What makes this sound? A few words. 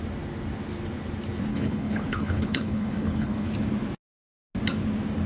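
filter drier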